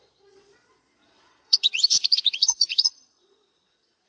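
European goldfinch singing: one rapid burst of high, twittering notes with quick pitch glides and sharp clicks, lasting about a second and a half from just before the middle.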